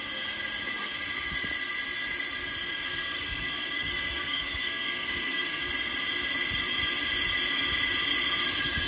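Automatic blind-rivet feeding machine running idle: a steady hum and hiss with several high whining tones held throughout, growing slightly louder towards the end.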